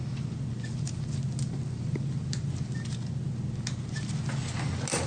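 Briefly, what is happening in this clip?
Steel nail nippers snipping a thickened toenail.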